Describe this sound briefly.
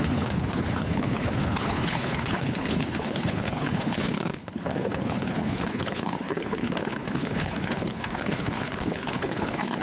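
Aerial fireworks display: a dense, continuous barrage of shell bursts, bangs and crackling.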